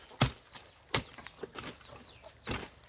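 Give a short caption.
A hand tool chopping through grass and brush as weeds are cleared.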